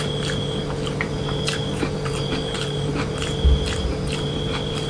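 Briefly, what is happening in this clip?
Eating with the fingers: rice and chicken curry squished and mixed on a plate, with soft chewing and scattered small clicks, over a steady low hum.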